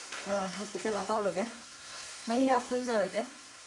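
A metal spatula stirring pumpkin pieces in a hot kadai, scraping and squeaking against the pan in two runs of strokes, over a steady sizzle.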